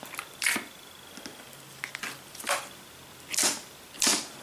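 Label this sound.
slime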